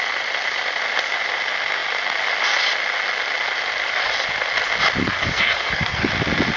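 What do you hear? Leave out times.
Shortwave static hissing from a Sangean ATS 505 portable receiver's speaker as it is tuned across empty frequencies around 16 to 17 MHz, with no station coming in, and a steady high tone under the hiss.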